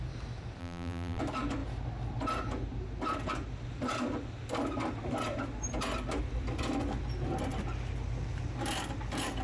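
Steel tie-down chain clanking and rattling as it is worked loose from a wheel loader on a lowboy trailer: about a dozen irregular metallic clanks. A steady low rumble runs underneath.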